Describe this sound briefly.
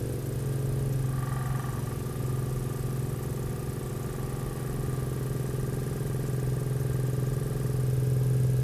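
Mechanical wave driver humming steadily as it shakes a stretched string at the frequency set on a frequency generator.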